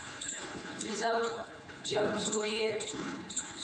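A voice speaking in a large, echoing hall, with a few short knocks or taps scattered through it.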